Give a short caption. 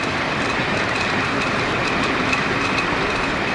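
Diesel multiple unit running along a station platform, heard from on board.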